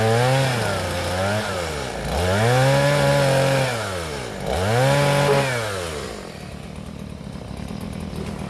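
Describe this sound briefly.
Stihl two-stroke chainsaw idling.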